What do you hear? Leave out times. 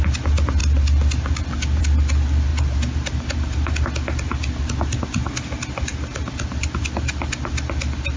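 Foam makeup sponge dabbed repeatedly with black acrylic paint onto a vinyl stencil on a painted wooden board.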